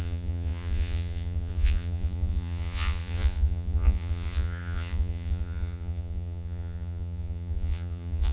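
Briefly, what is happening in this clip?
Wind buffeting the microphone on the open deck of a car ferry underway, over the ship's low rumble. After a sudden cut, the steady low drone of the ferry's engines heard inside a passenger cabin, with a few light handling clicks.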